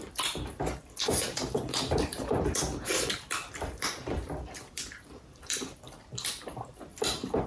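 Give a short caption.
Chewing and mouth sounds of people eating buffalo meat, rice and millet dhido with their hands.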